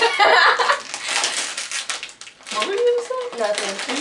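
Women laughing and talking while a plastic snack wrapper crinkles as it is pulled open, the crinkling clearest in the middle.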